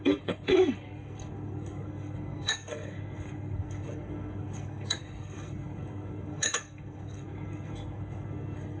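A metal fork stirring chopped plantain and vegetables in a bowl, clinking sharply against the bowl now and then: twice close together near the start, then a few single clinks a couple of seconds apart, over a steady low hum.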